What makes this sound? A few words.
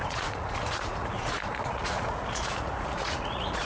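footsteps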